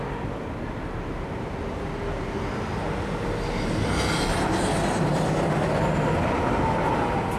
Sanmin District - The streets at night
The streets at night, Sony ECM-MS907, Sony Hi-MD MZ-RH1